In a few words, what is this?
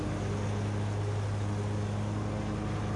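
mower engine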